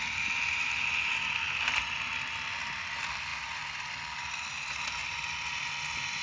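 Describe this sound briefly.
Tomy Spotbot toy robot dog walking.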